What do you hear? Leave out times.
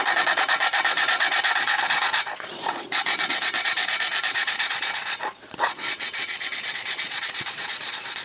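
Valve being hand-lapped into its seat on a Honda F20C cylinder head.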